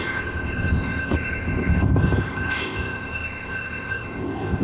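Low, steady rumble of heavy vehicles, rising and falling a little, with faint steady high-pitched tones that fade out about three and a half seconds in.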